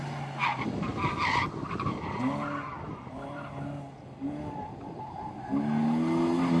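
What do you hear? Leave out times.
Slalom cars driven hard through a cone course: engines revving up and dropping back again and again as they accelerate and brake between the cones, with tyres squealing in the tight turns.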